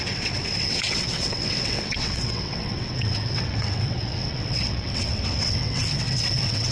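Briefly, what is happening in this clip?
A continuous high-pitched insect trill, with scattered faint snaps and rustles as mulberry leaves are plucked off the branches by hand.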